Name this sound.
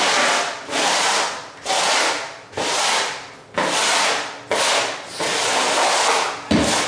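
broom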